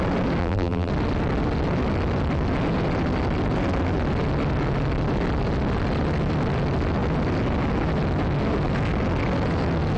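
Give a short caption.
Small camera drone's propellers and motors, picked up by its own onboard microphone: a very loud, steady whirring buzz with an even hum.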